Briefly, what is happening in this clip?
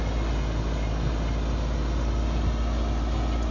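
Tractor engine running steadily as it pulls a rotavator bed-maker through tilled soil, growing slightly quieter as the tractor moves away.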